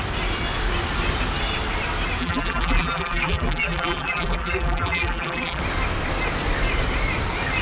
St Nicholas Cliff, Scarborough, UK - kittiwakes at the grand hotel ...
kittiwakes at the grand hotel ... SASS ... bird calls ... herring gull ... background noise ... voices ... footfall ... traffic ... boats leaving the harbour ... air conditioning units ... almost a month since the last visit ... the ledges etc are very cramped now ... the young are almost as big as the adults ... many are enthusiastic wing flappers exercising their wings ...